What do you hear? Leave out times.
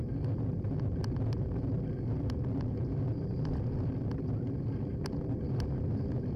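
Rumble of wind and road noise from a Carrera CX bicycle on the move, picked up by a handlebar-mounted camera, with scattered small clicks and rattles throughout.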